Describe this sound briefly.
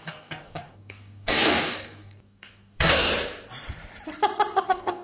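A man laughs.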